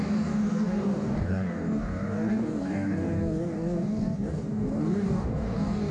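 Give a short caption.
85cc two-stroke motocross bike engines racing in a pack, heard loud and close from the rider's helmet. The pitch rises and falls constantly with the throttle and gear changes, with several engines overlapping.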